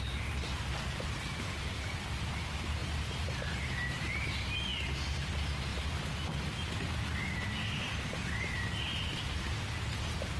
Rolling thunder through Bournemouth in the distance and a little light rain, traffic and birdsong in the pleasure gardens.